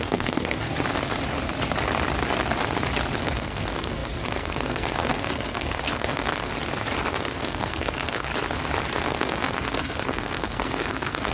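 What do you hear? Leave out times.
Heavy rain falling on floodwater and foliage: a steady hiss of countless drops pattering on the water surface.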